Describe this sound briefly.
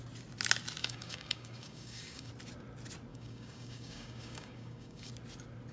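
White tissue paper wrapping torn and crumpled by hand.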